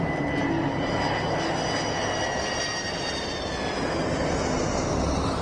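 Boeing 727 landing, its three rear-mounted Pratt & Whitney JT8D turbofan engines giving a steady jet rush with a high whine that slowly falls in pitch.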